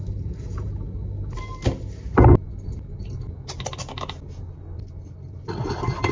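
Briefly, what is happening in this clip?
Kitchen dishes and utensils being handled during food preparation. A light clink comes first.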